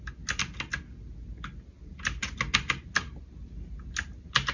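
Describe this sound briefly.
Camiysn typewriter-style mechanical keyboard with clicky blue switches being typed on.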